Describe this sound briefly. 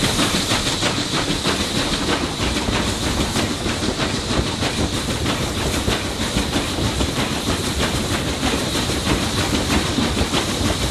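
Narrow-gauge steam locomotive running along the rails, a steady rush of running noise with wheel-on-rail clatter.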